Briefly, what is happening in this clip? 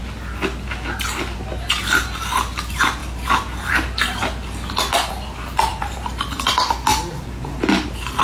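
Biting and crunching into a frozen sweet ice treat, with many sharp, irregular crackles of cracking ice.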